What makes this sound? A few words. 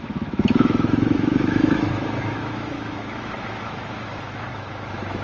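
motorcycle engine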